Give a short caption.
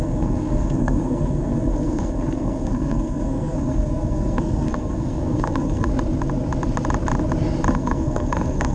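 Scott X40 XC mountain bike riding along a tarmac lane: steady tyre rumble and wind noise on the bike-mounted camera's microphone, with frequent small rattles and clicks from the bike over the road surface.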